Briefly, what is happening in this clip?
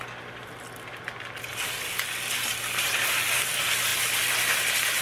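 Marinated chicken thighs and sauce squeezed from a plastic bag into a pan of hot oil, sizzling as they hit it. Faint crinkles of the bag come first.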